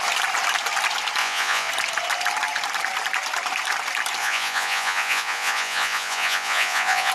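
Large theatre audience applauding steadily, a dense wash of many hands clapping, greeting a speaker's entrance.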